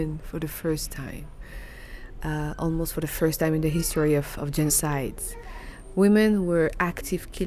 City Library, Hamm, Germany - Rwanda is a women’s country …
The noise of the bus terminal outside the library got a bit overwhelming… so we pulled to chairs in a far away corner of the library and continued with our conversation. Here, Carole tells us about the 1994 Genocide in Rwanda from a woman's perspective…
We are with the actor Carole Karemera from Kigali, Rwanda was recorded in Germany, in the city library of Hamm, the Heinrich-von-Kleist-Forum. Carole and her team of actors from the Ishyo Art Centre had come to town for a week as guests of the Helios Children Theatre and the “hellwach” (bright-awake) 6th International Theatre Festival for young audiences.
Carole’s entire footage interview is archived here: